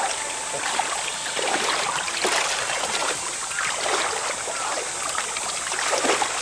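Shallow seawater splashing and sloshing, irregularly, around a wheelchair's wheels and the legs of a person wading as the chair is pushed into the sea.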